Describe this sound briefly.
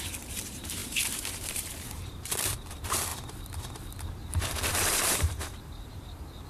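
Dry mesquite pods and twigs rustling and clicking as they are handled.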